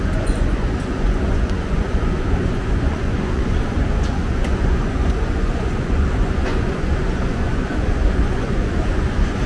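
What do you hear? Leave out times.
Steady city street ambience: a low, even hum of distant traffic with faint voices, and no single event standing out.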